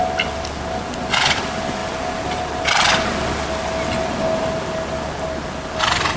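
A cantering horse snorting three times, short breathy blows about a second and a half and then three seconds apart, over a faint steady hum.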